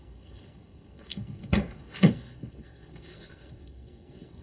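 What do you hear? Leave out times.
Car door handling: two sharp clunks as the door is unlatched and swung open.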